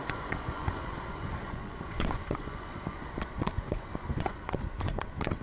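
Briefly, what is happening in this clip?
Jet airliner climbing away after take-off, its engine noise a steady hiss that fades as the plane recedes. About a dozen irregular sharp clicks sound over it and are the loudest sounds.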